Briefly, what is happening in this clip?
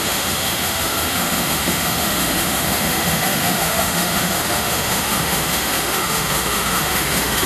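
Steam locomotive standing in steam on a turning turntable.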